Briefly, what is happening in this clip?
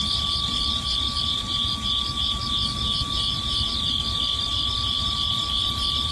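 Insects chirping in a steady, rapid, evenly repeating pulse, with a faint steady high tone and a low rumble underneath.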